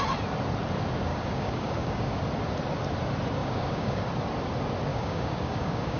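A steady, even rushing noise, with a short wavering animal bleat at the start lasting about half a second.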